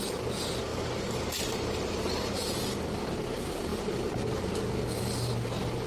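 Steady low machine hum, with a single sharp click about one and a half seconds in.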